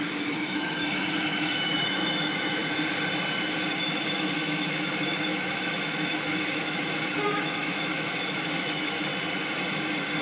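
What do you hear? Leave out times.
Gas-fired steam humidifier's combustion blower and burner running steadily: a continuous rushing whir with several steady tones in it.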